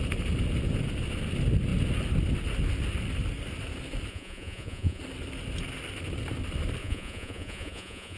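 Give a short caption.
Wind buffeting the microphone of a helmet-mounted camera, with mountain bike tyres rolling over a dusty dirt trail on a fast downhill run.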